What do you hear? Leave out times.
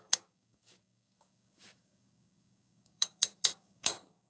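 Hammer blows on a steel hand impact driver, knocking loose the stator plate screws on a Hero Honda Splendor's magneto side. About fourteen sharp, ringing metallic clinks come in groups of three or four, with pauses between the groups.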